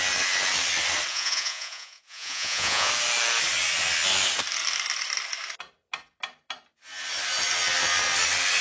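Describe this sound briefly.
A few light clicks and knocks.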